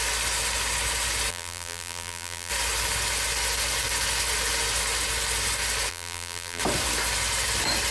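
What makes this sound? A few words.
frying food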